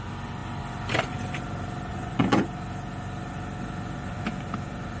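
A steady machine hum in the background with a few sharp knocks and clicks of a carburetor rebuild kit box and its parts being handled, the loudest a double knock about two seconds in.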